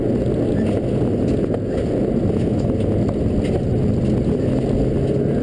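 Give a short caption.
Mitsubishi rally car at speed on gravel, heard from inside the stripped, roll-caged cabin: a loud, steady low engine and road drone, with scattered sharp ticks of gravel striking the car.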